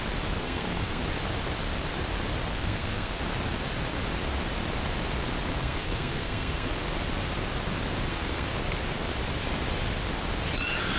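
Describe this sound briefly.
Steady hiss of the recording's background noise, with no speech.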